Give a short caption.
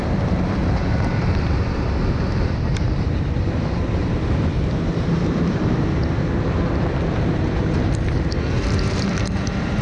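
Snowmobile engine running under steady throttle, heard from the rider's seat with wind on the microphone.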